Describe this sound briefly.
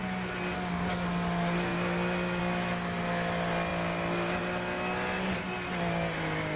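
Porsche 997 GT3 Cup's flat-six heard from inside the race car at high revs, the engine note rising and falling with the throttle.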